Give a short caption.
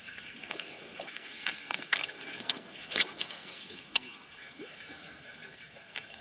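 Water trickling and sloshing around a kayak, with scattered sharp clicks and knocks at irregular intervals.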